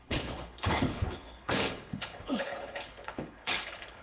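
An interior door being banged: four sharp thuds spread over a few seconds, the middle two the loudest.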